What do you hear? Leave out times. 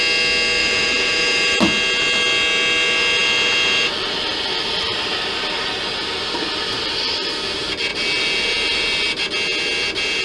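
Static hiss from a DIY kit FM radio's small speaker while it is not tuned to a station.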